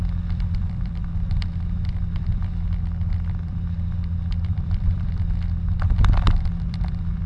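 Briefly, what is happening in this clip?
Car driving at highway speed, heard from inside the cabin.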